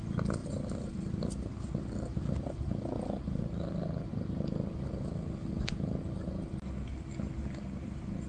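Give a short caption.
Maine Coon cat purring steadily while grooming a kitten up close.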